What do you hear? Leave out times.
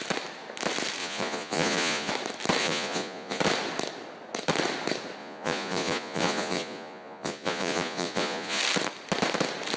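Aerial fireworks display at close range: a rapid, nearly continuous run of shell bursts and sharp reports with crackling between them, broken by a few short lulls.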